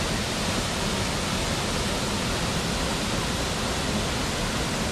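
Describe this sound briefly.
Loud, steady rush of falling water from a waterfall: an even roar with no breaks.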